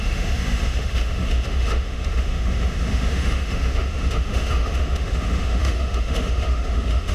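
Harley-Davidson Street Glide Special's V-twin engine running steadily at cruising speed, with a heavy, steady wind rumble over the microphone.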